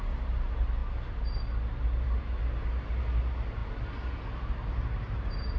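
Steady low rumble with a light hiss, with two faint short high-pitched tones about four seconds apart.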